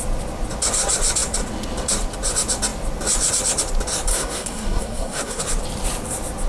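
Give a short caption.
Arrtx alcohol marker tip stroking and dabbing on paper in many short, irregular strokes as small flower petals are drawn. The scratching is faint.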